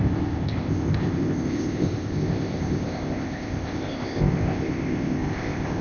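Street traffic: a motor vehicle's engine running steadily close by, over the general hum of city road noise.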